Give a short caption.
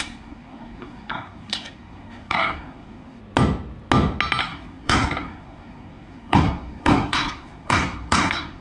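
Hand hammer striking red-hot steel on an anvil while forging.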